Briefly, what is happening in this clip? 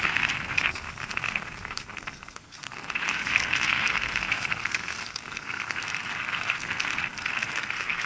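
Close, steady crackling and rustling of a climber's jacket fabric and snow brushing against a body-worn camera, swelling and easing in patches.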